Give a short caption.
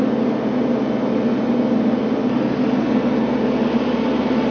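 Compact tractor engine running at a steady speed while it carries a log on its front loader.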